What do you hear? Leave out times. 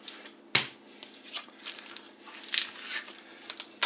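Paper wrapper being torn and crinkled off a cardboard tube of refrigerated crescent roll dough, with several sharp snaps.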